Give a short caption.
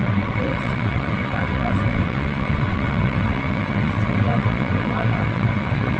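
Steady road and engine rumble heard from inside the cabin of a moving car, holding an even level throughout.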